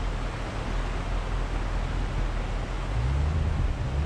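Steady wind noise rushing on the microphone over a low-running vehicle engine. About three seconds in, a low engine note rises and falls.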